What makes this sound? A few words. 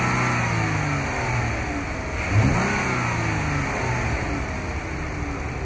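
car engine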